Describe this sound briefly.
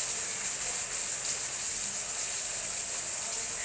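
A steady high-pitched hiss of outdoor ambience.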